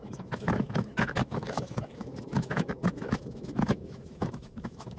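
Ribbed plastic panels of a garden storage box knocking and clattering as they are handled and fitted together: a string of irregular hollow knocks.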